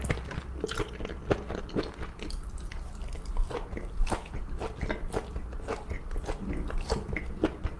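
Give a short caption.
Close-miked chewing of cooked gondre greens (Korean thistle), a run of many quick, wet mouth clicks and soft crunches.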